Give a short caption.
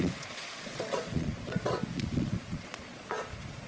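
Chopped greens and tomato sizzling in a hot wok as a metal ladle stirs them, the ladle scraping and clinking against the pan several times.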